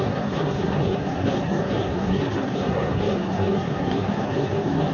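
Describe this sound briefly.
Electric motor-driven dough beater running steadily, its paddle churning cooked rice-flour dough for bún in a metal bowl, with a fast, even clatter.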